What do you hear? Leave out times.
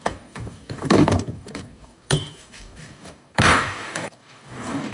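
Household kitchen handling sounds: glass jars clunking as they are moved on a shelf.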